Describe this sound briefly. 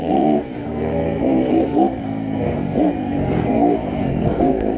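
Dirt bike engine heard from the rider's chest camera, revving up and down as the bike is ridden hard.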